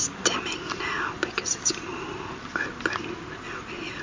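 A person whispering faintly, with a few small clicks and handling sounds.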